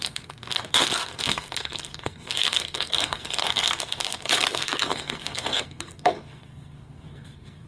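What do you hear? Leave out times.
Foil wrapper of a trading-card pack being torn open and crinkled: a dense run of crackles and rips.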